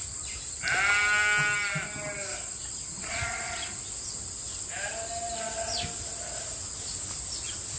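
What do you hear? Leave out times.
Sheep bleating now and then, several long wavering bleats with pauses between.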